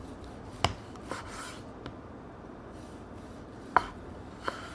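Chef's knife slicing through a crusted steak on a wooden cutting board: two sharp knocks of the blade meeting the board, about a second in and about four seconds in, with a few fainter knocks and scraping strokes of the blade through the meat between them.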